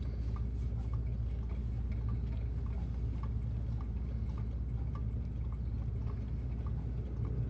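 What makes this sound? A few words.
hum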